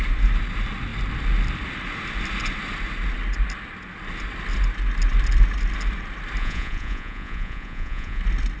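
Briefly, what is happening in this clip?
Downhill mountain bike rolling over a dirt and gravel trail, with wind buffeting the microphone: a steady rough rumble of tyres and wind.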